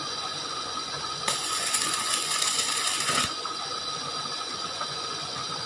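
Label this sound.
arc welding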